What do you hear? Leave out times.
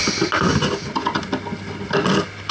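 Hand screwdriver backing screws out of an aluminium heatsink case, making irregular small metallic clicks and scrapes.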